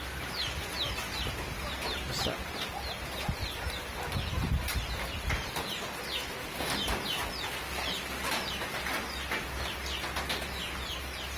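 Birds chirping throughout in many short, quick, falling notes, over a steady low rumble.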